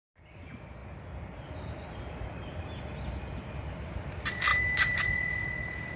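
Bicycle bell rung four times in quick succession, in two pairs, the last ring fading out over about two seconds.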